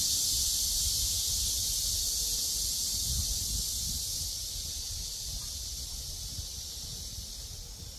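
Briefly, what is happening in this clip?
Cicada chorus.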